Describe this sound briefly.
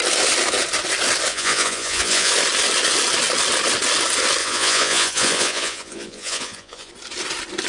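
Tissue paper crinkling and rustling in the hands.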